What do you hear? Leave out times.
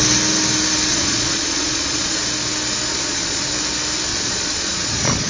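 Electric drill boring a hole through an aluminium bracket.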